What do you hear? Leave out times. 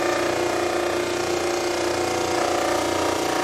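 Disc sander running steadily with a constant motor hum while the edge of a wooden band saw wheel, pivoted on a centre pin, is turned against the disc and sanded, truing the wheel round.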